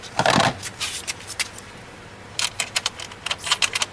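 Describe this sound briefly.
Hand work on a car taillight assembly: irregular light clicks and rattles of plastic parts.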